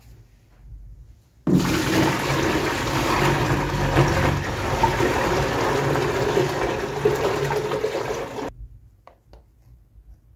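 A stream of water pouring and splashing into an empty clear plastic tub. It starts abruptly about one and a half seconds in and cuts off about seven seconds later, followed by a few faint clicks.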